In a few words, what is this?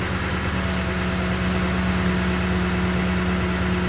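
truck engine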